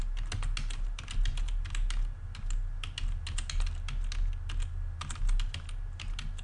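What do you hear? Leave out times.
Typing on a computer keyboard: runs of fast key clicks broken by short pauses.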